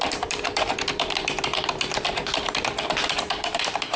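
Fast typing on a computer keyboard: a quick, uneven run of key clicks that goes on without pause.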